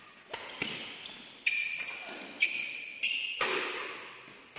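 Badminton doubles rally on an indoor court: rackets hitting the shuttlecock about seven times, sharp echoing hits roughly every half second to second. Short high squeaks, typical of shoes on the court floor, follow several of the hits.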